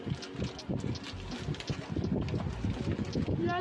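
Close-up eating noises: chewing and handling of a plastic snack-bar wrapper, heard as irregular low thumps and rustles. A voice starts near the end.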